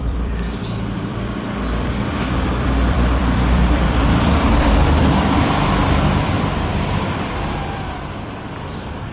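A motor vehicle passing by: a low rumble and rushing noise that swell slowly to their loudest about halfway, then fade away.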